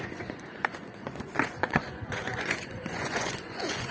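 Handling of cardboard boxes: a few sharp knocks and taps, then a steady crinkling and rustling of packaging as clothes are lifted out of an opened box.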